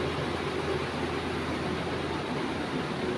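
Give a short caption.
A row of comber machines running in a textile mill.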